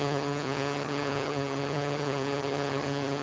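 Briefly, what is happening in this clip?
E-2C Hawkeye's twin turboprop engines and propellers during an arrested landing on a carrier deck: a loud rush at touchdown.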